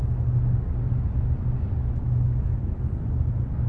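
Steady low hum and rumble of background noise, even throughout, with no other distinct sound.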